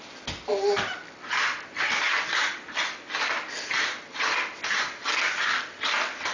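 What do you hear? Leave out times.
Baby dragging herself on her belly across a hardwood floor.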